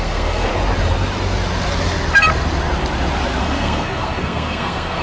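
Police siren yelping in fast rising and falling sweeps, about three a second, over the low rumble of passing vehicle engines, with one short sharp blip about two seconds in.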